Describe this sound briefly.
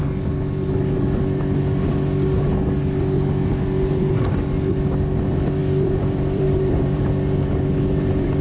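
Small fishing boat's motor running steadily at cruising speed, with water rushing along the hull.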